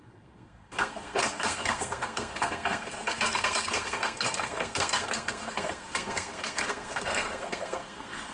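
The screw-driven fork lift of a 1970s Tonka pressed-steel toy forklift being cranked, the fork carriage clattering down the threaded rod in a fast run of metal clicks and rattles. It starts about half a second in and dies away near the end.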